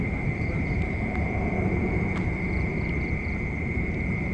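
Crickets trilling: one steady, unbroken high-pitched buzz held at a single pitch, with a few faint short chirps of other insects above it, over a low background rumble.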